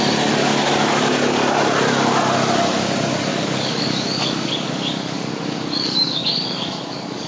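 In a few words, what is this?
bird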